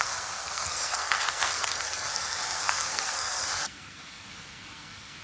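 Leaves rustling in the wind as a steady hiss, with a few crackles about a second in. About two-thirds of the way through the sound cuts suddenly to a quieter outdoor background.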